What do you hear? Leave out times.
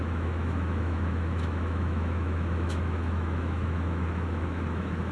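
Airbus A320 cabin noise at cruise, heard from inside the cabin: a steady rush of air with a strong low engine drone underneath.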